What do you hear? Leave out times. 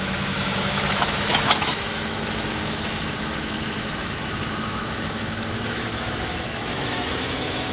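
A John Deere 2038R compact tractor's three-cylinder diesel engine running steadily as the tractor works its loader bucket across the ground.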